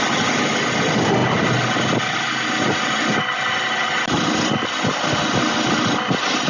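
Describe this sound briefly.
Turning gouge cutting a spinning wooden cylinder on a wood lathe: a continuous rasping scrape of wood being shaved, over the steady hum of the lathe's electric motor.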